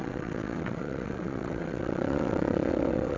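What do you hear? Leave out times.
Dirt bike engine running under way, its note rising and falling repeatedly as the throttle is worked over the rough trail.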